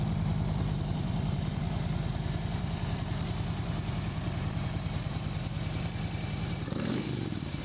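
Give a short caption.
A 2008 Harley-Davidson Street Glide's Twin Cam 96 V-twin idling steadily through aftermarket Screaming Eagle pipes, with an even, low firing pulse.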